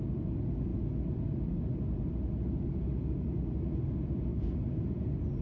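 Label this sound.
jet engine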